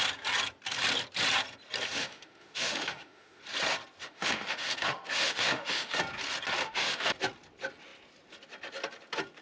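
A chimney brush on a rod scraping up and down inside a metal wood-stove flue pipe, in a run of uneven strokes about two a second with a short pause a little after two and a half seconds in. The brush is scouring soot and pine-resin deposits from the pipe wall.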